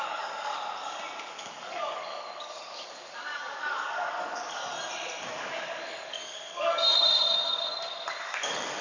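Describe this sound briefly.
Live basketball game sound in an indoor gym: a basketball bouncing on the court floor, with players' voices calling out throughout.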